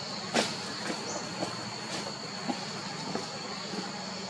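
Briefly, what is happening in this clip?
Steady high-pitched insect drone, one unbroken tone, with a few faint knocks and snaps.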